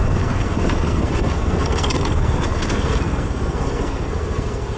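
Motorbike running along a rough gravel road, heard from the rider's position as a steady low rumble of engine and wind, with a few short clicks from stones under the tyres.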